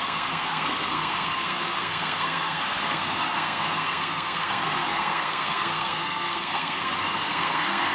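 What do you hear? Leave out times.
1990 Hoover Compact Exclusive 800 (S3600) cylinder vacuum cleaner running steadily, its motor whining over the rush of suction as the wand is worked over carpet. The sound swells a little a few times as the floor tool moves.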